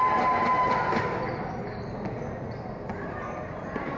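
A few basketball bounces and thuds on a concrete court, under crowd voices that die down over the first two seconds. A steady tone stops about a second in.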